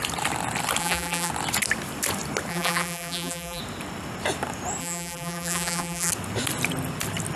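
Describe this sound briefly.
A small child's hand and rubber rain boots splashing in a shallow puddle: irregular sharp little splashes and water sloshing.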